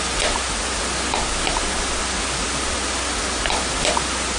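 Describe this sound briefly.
A handful of short, sharp clicks at uneven intervals, several in close pairs. They come from a hand-held carburetor pressure tester, a pump with a gauge, being worked and handled while a chainsaw carburetor is pressure-tested for leaks.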